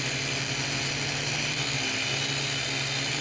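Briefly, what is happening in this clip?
Syma X1 quadcopter's small electric motors and propellers whining steadily, heard up close from the camera mounted on the craft.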